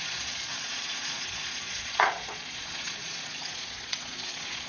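Whole tilapia frying in melted butter on a hot sizzling plate: a steady sizzle. A brief knock sounds about two seconds in.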